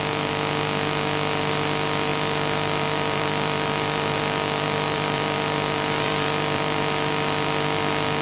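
Steady electrical hum with a constant hiss, unchanging throughout: the background hum and noise of the recording setup.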